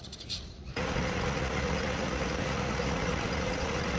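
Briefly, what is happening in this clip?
Workshop machine noise.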